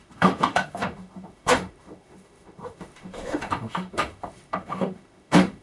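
Irregular plastic and metal clicks, knocks and rubbing from a submersible well pump control box as the old capacitor part is taken out and the new one fitted. The loudest snaps come about one and a half seconds in and near the end.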